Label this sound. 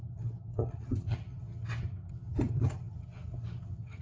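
head bolts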